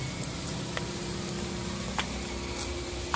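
A motor vehicle engine running steadily with a low hum, with a few faint ticks about a second apart.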